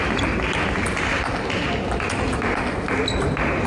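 Table tennis rally: a celluloid-type ball clicking off the bats and the table in quick succession, over the steady hiss of a large hall.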